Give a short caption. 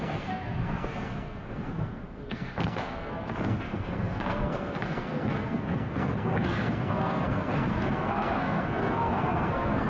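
Ice hockey in play heard from a helmet camera.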